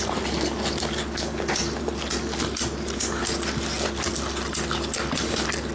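Close-miked eating sounds of rice and curry being eaten by hand: irregular sharp clicks and smacks, a few each second, over a faint low hum.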